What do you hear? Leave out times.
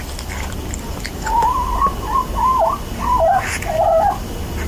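A cat gnawing at a meat bone, with a few faint crunching clicks.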